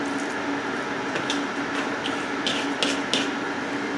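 Bare hands patting and pressing raw ground chicken into a burger patty: a few short, soft pats, the last near the end as the patty is set on the foil-lined tray, over a steady low hum.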